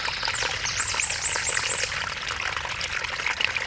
Beselich Niedertiefenbach, Ton - little creek 50m from source
little creek 50m from the source. this creek runs dry in summertime since it depends on the water level of the pond.
Germany, 3 June, ~07:00